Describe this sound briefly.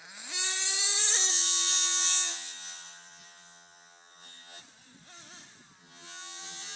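HPI Super Nitro RS4 RC car's small RB C5 nitro engine revving up and down over and over as the car is driven, a high whine that rises and falls in pitch with the throttle and drops back to a low idle between bursts.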